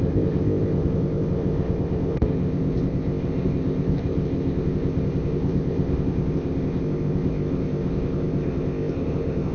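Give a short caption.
Airbus A321 cabin noise in flight, heard at a window seat during the descent with flaps extended: a steady, deep rumble of engines and airflow. Faint high whines come and go above it.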